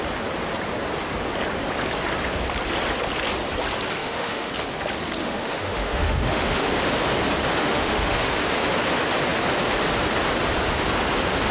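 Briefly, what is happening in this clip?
Ocean surf breaking and washing up the beach.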